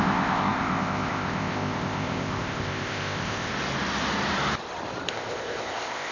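Steady road traffic noise from cars on the avenue beside the bike path, dropping a little in level with a cut about four and a half seconds in.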